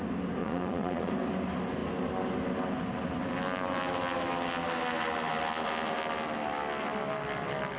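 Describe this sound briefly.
Four North American Harvard trainers flying overhead in formation, their nine-cylinder Pratt & Whitney Wasp radial engines and propellers droning.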